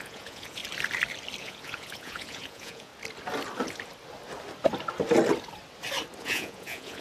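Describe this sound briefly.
Water poured from a plastic jug trickling and splashing over raw tuna pieces on a metal tray as they are rinsed by hand, in uneven spurts.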